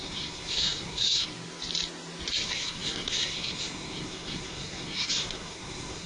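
Light crinkly rustling in short bursts, about eight of them in clusters over some five seconds, over a steady faint electrical hum.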